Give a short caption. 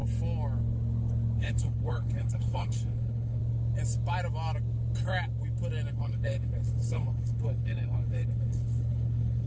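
Steady low drone of a pickup truck's engine and road noise inside the cabin while driving, under a man talking.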